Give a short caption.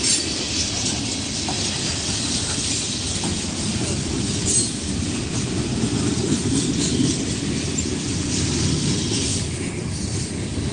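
Norfolk Southern freight cars rolling past over a grade crossing.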